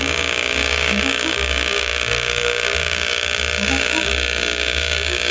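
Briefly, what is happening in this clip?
Corded electric hair clippers running with a steady buzzing hum as they are run up the side of the head, cutting the hair short at the zero setting.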